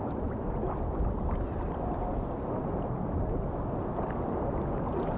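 Sea water sloshing and splashing around a swimmer: a steady deep wash with a few small splashes.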